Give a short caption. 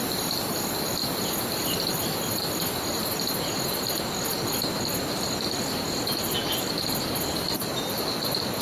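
Rainforest insects calling steadily, a high pulsing chorus, over a constant rush of river water.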